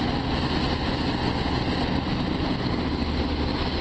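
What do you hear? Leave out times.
Solent Flyer hovercraft's engines, lift fans and twin ducted propellers running on the pad.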